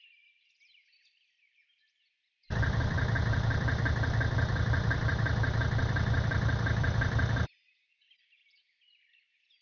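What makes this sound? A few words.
car engine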